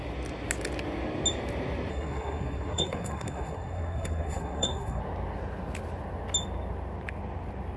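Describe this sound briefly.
Ground squirrel giving its repeated alarm call.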